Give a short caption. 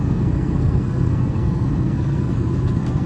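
Diesel limited express train running at speed: a steady low rumble of engines and wheels on the rails.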